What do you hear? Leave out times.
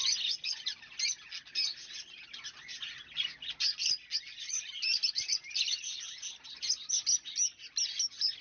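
A flock of caged rosy-faced lovebirds chattering: a constant stream of sharp, high, overlapping chirps.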